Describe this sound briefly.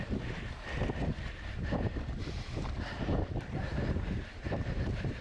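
Wind buffeting the microphone over the continuous rumble and rattle of a mountain bike riding fast on a rough dirt forest trail, jolting irregularly over roots and bumps.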